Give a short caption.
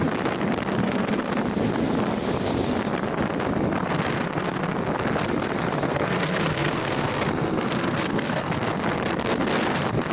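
Strong wind buffeting the microphone, with stormy sea surf breaking on the shore underneath: a loud, steady rush of noise.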